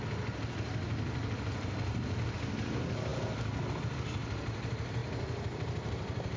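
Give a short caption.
Motorcycle engine idling steadily.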